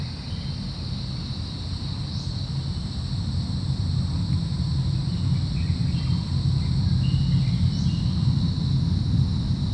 TaoMi Li., 綠屋民宿桃米里 - In the parking lot
Early morning, Bird calls, Aircraft flying through, Cicadas sound
Zoom H2n MS+XY